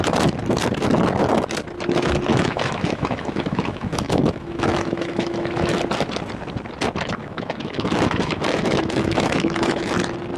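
In-car recording at track speed in a Porsche 991.2 GT3, dominated by a poorly placed microphone's irregular knocking, crackling and wind buffeting. The car's naturally aspirated flat-six engine note comes through faintly at times and rises a little near the end.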